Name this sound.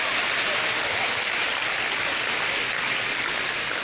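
applause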